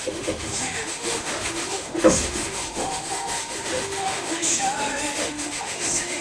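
Repeated scraping and rubbing strokes of a painting tool dragged across a stretched canvas, laying on acrylic paint, with one sharper knock about two seconds in.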